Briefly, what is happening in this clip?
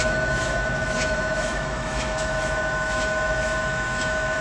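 UV flatbed printer printing on a cylinder held in its rotary attachment: a steady motor whine and hum.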